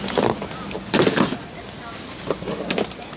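Cardboard packaging of boxed craft punches being handled: several short taps and rustles as the boxes are moved about.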